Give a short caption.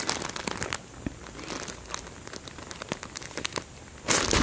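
Clear plastic polybag crinkling as the folded flannel shirt sealed inside it is handled and turned over. Faint.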